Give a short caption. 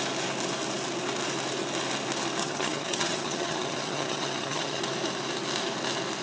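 Stick-welding (SMAW) arc from a 3/32-inch Lincoln Excalibur 7018 electrode running a hot pass on steel pipe: a steady, even crackle.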